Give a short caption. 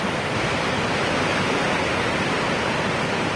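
Creek in flash flood: muddy floodwater rushing steadily past and against a cut bank.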